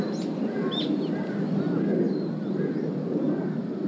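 Birds chirping: several short, high chirps in the first second or so, then softer calls, over a steady low outdoor ambience.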